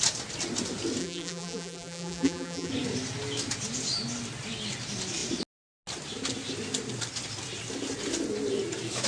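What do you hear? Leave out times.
Pouter pigeons cooing over and over in low, repeated phrases.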